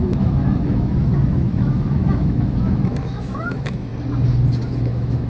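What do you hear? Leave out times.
Supermarket ambience: a steady low hum, with faint voices in the background and a few clicks.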